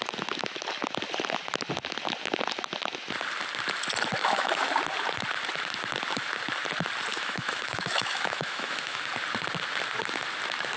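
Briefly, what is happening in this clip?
Steady rain.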